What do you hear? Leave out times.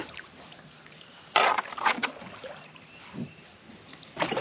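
Water splashing and sloshing around a kayak as it is paddled and moved, in several swells.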